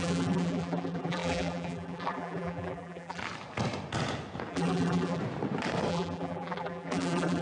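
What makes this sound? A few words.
fireworks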